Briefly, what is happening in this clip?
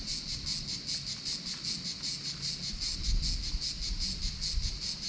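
Cicadas singing in chorus: a steady, high, rapidly pulsing buzz.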